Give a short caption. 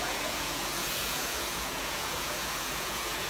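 Handheld salon hair dryer running steadily as hair is blow-dried: an even rush of air with a faint steady hum underneath.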